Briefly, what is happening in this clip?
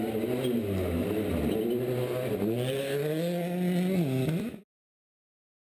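Hyundai i20 WRC rally car's turbocharged four-cylinder engine slowing for a hairpin.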